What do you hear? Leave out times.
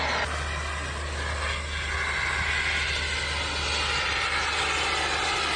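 Kingtech turbine engine of a large RC model jet in flight.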